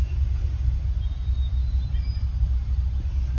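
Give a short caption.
Wind rumbling on the microphone.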